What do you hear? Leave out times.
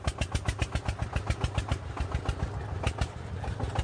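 Single-cylinder diesel engine of a công nông (Vietnamese farm truck) loaded with bricks, chugging in a fast, even beat as it drives along a dirt track, growing louder as it comes closer.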